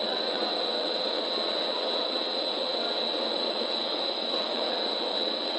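Dog-chew production line machinery running: a steady, loud mechanical noise with a constant high-pitched whine over it.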